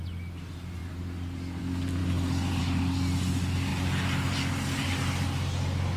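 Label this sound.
engine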